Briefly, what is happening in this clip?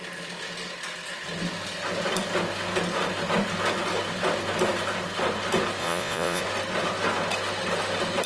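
1964 Miele Automatic 416 washing machine tumbling a wet load of whites.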